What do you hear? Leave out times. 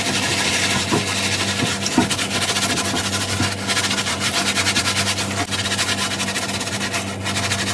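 Soapy loofah scrubbing the wet fabric bib of a fencing mask: soft, quick rubbing and scratching strokes, with a low steady hum underneath.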